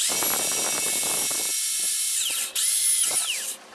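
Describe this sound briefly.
Handheld electric drill boring pilot holes through eighth-inch steel plate.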